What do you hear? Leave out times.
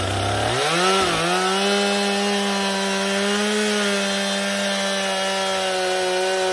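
Stihl two-stroke chainsaw idling.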